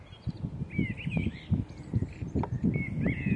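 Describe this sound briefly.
Small birds chirping repeatedly.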